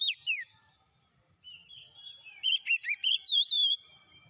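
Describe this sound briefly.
Oriental magpie-robin (kacer) singing.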